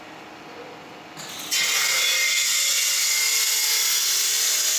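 SHX1320A multi-blade board saw running quietly, then about one and a half seconds in its sound jumps suddenly to a loud, steady hissing whine as the blades start ripping wood.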